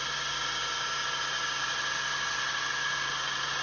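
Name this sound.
belt grinder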